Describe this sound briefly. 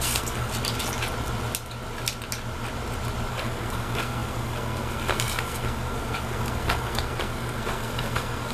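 Close-up eating sounds: chewing and squishing of zucchini noodles and flatbread, with short clicks of a plastic fork and crinkling of the aluminium foil wrapper, over a steady mechanical hum.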